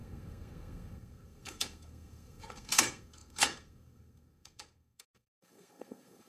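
A Yamaha cassette deck being handled: a few sharp plastic clicks of its tape door and buttons, the two loudest close together about two and a half seconds in, with smaller ticks after. A faint low hum underneath drops away early on.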